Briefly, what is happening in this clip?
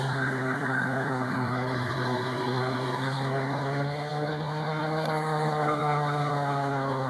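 Snowcat engine running steadily while the machine is under way.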